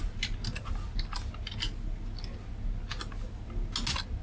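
Typing on a computer keyboard: a run of irregular key clicks, several a second, with a few louder keystrokes near the end.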